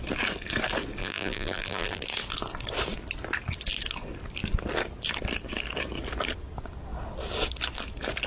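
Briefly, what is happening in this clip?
Close-miked eating of black bean sauce noodles (jjajangmyeon): slurping, biting and wet chewing, full of quick sharp clicks and smacks.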